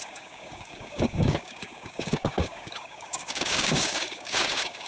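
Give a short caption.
Irregular knocks, thumps and rustling scuffs of household things being handled and shifted about while a room is rearranged.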